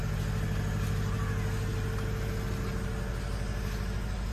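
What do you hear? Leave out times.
A steady low mechanical hum, like a motor running.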